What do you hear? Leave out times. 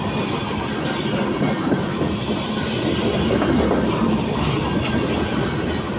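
Boxcars of a CSX mixed manifest freight train rolling past close by: a steady rumble of steel wheels on rail.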